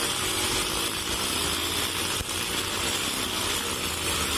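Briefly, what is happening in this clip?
Honda GX four-stroke backpack brush cutter running steadily at cutting speed, its nylon trimmer line spinning through short grass.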